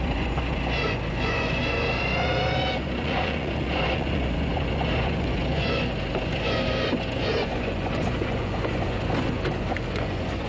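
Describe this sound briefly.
Rally-prepared Jem KII's 998 cc Mini Cooper A-series four-cylinder engine idling steadily, heard from inside the cabin.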